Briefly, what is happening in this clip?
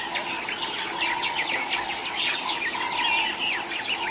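Insects drone steadily with scattered bird chirps over them.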